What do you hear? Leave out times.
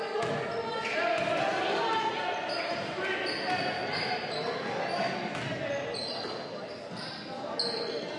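A basketball game in a gym: a ball bouncing on the hardwood floor, sneakers squeaking, and players and spectators calling out, all echoing in the large hall.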